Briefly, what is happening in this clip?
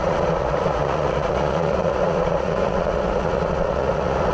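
Motor and propeller of the radio-controlled aircraft carrying the camera, heard on board and running steadily in flight as a continuous hum.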